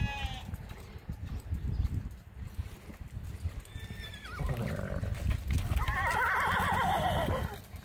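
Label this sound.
horse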